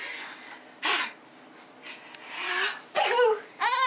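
Baby laughing: breathy gasping laughs, then two short high squealing giggles near the end.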